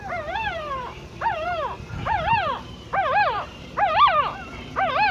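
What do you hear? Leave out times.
Newborn puppies, hours old, squealing.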